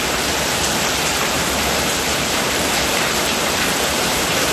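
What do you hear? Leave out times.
Steady rain falling, with a stream of runoff pouring off the roof edge and splashing onto the ground.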